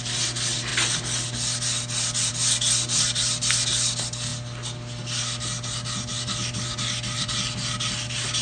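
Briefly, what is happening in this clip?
400-grit sandpaper rubbed by hand over the stained, varnished mahogany of a wooden half-hull boat model, in a steady run of quick, short strokes. This is a light sanding between coats of varnish, done against the grain.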